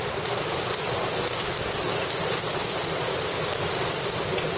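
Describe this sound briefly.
Torrential wind-driven rain pouring down in a steady, loud hiss.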